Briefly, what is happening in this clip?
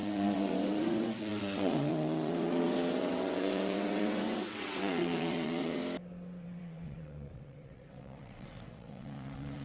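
Opel rally cars at speed on a rally stage, their engines revving hard, the pitch climbing and dropping again and again through gear changes and lifts for corners.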